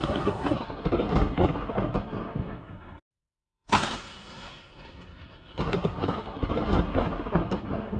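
Handheld power tool cutting into a block of ice, a dense crackling, rumbling noise. It breaks off abruptly into a moment of silence a little over two and a half seconds in, then starts again.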